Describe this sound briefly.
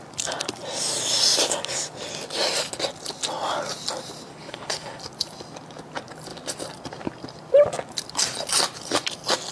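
Close-miked mouth sounds of eating pork large intestine stuffed with pig brain in a thick chili sauce.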